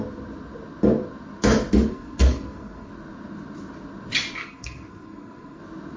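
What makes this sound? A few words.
knocks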